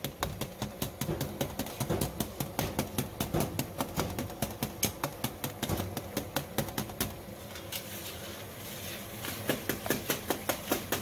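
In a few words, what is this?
spatula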